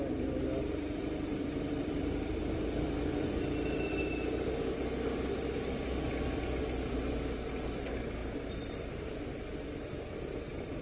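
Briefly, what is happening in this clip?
BMW touring motorcycle's engine running at low speed in city traffic, heard from the bike itself, with a steady engine note over wind and road noise.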